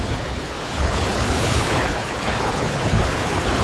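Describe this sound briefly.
Ocean surf: a steady rushing wash of waves breaking.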